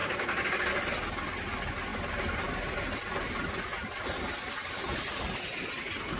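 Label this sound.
tractor engine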